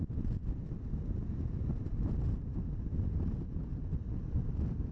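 Motorcycle riding along at road speed: a steady low rumble of wind on the microphone over the running bike.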